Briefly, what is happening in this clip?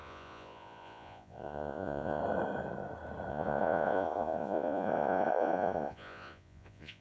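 Airbus A330 jet engines at takeoff thrust as the airliner rolls down the runway and lifts off. A dull rumble, muffled through window glass, swells and dips.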